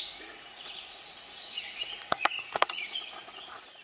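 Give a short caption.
Dawn chorus of songbirds: several birds singing overlapping, chirping phrases over a soft background hiss.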